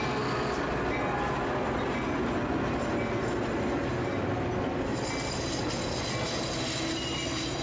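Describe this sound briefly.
A train rolling past on the rails, its wheels squealing.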